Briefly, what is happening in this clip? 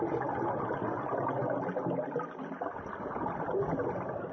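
Muffled underwater noise heard through a submerged camera in a pool: the rushing and gurgling of scuba divers' exhaled bubbles and water movement.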